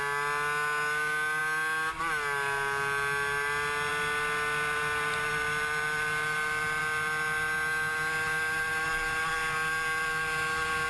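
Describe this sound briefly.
Suzuki PV 60cc moped's single-cylinder two-stroke engine running at high revs while riding.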